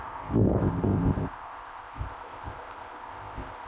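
Wind buffeting the microphone outdoors, with one strong low gust rumble about half a second in, then a quieter steady rumble.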